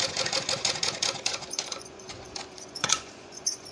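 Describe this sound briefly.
Sewing machine stitching a suit's neckline along the embroidered edge.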